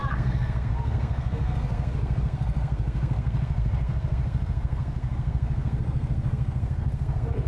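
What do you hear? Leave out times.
Motor scooter engine running steadily as it tows a passenger cab along a street, a continuous low rumble heard from the cab, with voices talking over it.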